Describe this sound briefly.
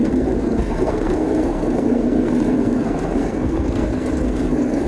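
Steady rush of wind on the microphone mixed with the rumble of bicycle tyres rolling along a boardwalk deck, a loud, even noise with no breaks.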